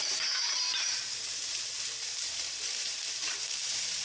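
Sliced onions, green chillies and ginger sizzling in coconut oil in a steel pan. It is louder with a few clatters for about the first second, then a steady sizzle.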